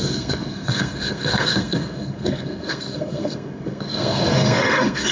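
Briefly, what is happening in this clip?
A black metal wire shelf frame and its board shelves being handled and fitted together: scattered clicks and light knocks of metal wire on board.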